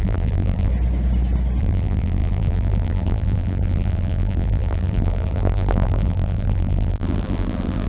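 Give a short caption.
A longline fishing boat's engine droning steadily, with a low, even hum and some wind and water noise.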